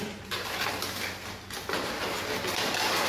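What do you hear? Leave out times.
Crumpled paper rustling and crinkling in irregular bursts as hands stuff and press paper padding into a small cardboard box.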